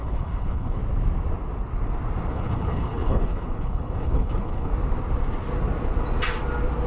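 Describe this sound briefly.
Onboard riding sound of a Yamaha NMAX scooter in traffic: its single-cylinder engine runs steadily under heavy wind rumble on the microphone, with surrounding road traffic.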